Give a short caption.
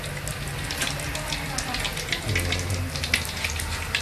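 Oil crackling and sizzling in a wok on a biogas stove.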